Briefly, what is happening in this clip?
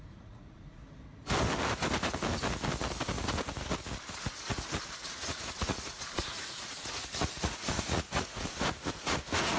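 High-pressure spray gun jetting at a wet diesel engine bay.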